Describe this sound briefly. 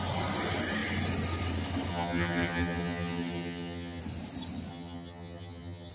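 Great Western Railway Hitachi bi-mode Intercity Express Train (Class 800-series) pulling out along the platform under diesel power.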